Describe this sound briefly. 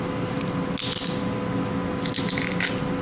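Garlic cloves crushed in a handheld metal garlic press over a bowl of melted butter.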